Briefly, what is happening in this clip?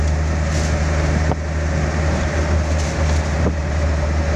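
Truck engine and road noise heard from inside the cab while cruising on a highway: a steady low drone with light rattles over it.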